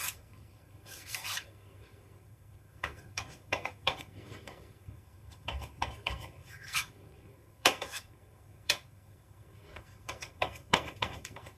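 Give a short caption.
Knife cutting soft cheese into strips on a metal baking tray: the blade makes irregular light clicks, taps and scrapes against the tray.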